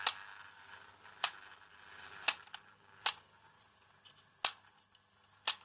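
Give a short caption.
New replacement electric fan motor being test-run on mains power.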